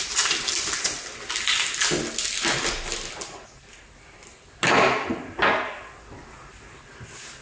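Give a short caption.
Packaging and parts being handled: a stretch of rustling and scraping.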